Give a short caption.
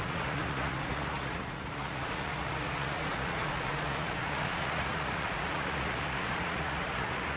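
Yamaha Fazer motorcycle engine running at steady cruising revs, its hum holding an even pitch, under a constant rush of wind over the microphone.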